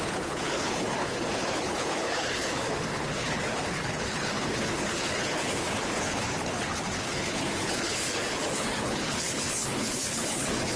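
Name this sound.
freight train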